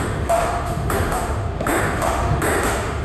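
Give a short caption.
Table tennis rally: the ball clicking off paddles and the table in a steady run of sharp hits, back and forth.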